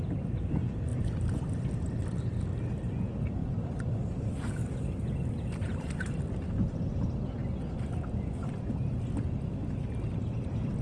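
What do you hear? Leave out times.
Steady low rumble on the deck of a bass boat out on the water.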